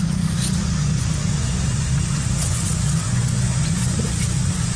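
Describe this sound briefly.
A steady low mechanical hum, with a few faint clicks scattered over it.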